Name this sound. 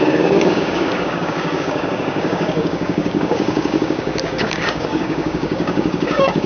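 motorcycle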